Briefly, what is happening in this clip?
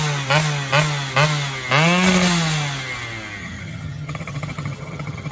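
Yamaha F1ZR two-stroke engine, bored to 116 cc and fitted with an RTX silencer on its stock expansion chamber, revved by hand on the stand while being tuned.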